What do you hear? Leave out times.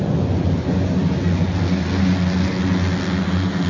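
A pack of dirt-track racing motorcycles running hard around the track, engines rising and falling in pitch as they rev and pass.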